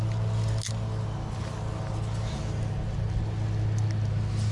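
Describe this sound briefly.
A few sharp knocks and handling thumps.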